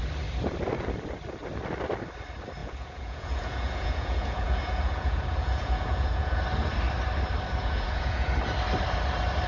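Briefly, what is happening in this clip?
CSX GE diesel freight locomotives approaching and passing, a deep engine rumble that grows louder.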